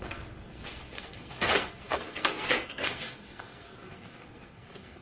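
Paper rustling as a small notepad is handled: a few short rustles about two to three seconds in, then quiet room tone.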